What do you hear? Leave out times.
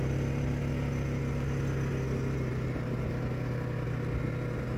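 Four-wheeler (ATV) engine running steadily, its pitch holding nearly constant with only slight rises and dips.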